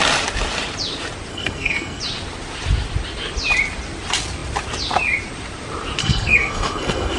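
A bird calling over and over, a short downward whistle and a chirp about every second and a half. Scattered sharp clicks and a few soft low thumps come from close by.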